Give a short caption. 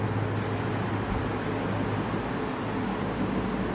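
Steady background hiss with a constant low electrical hum.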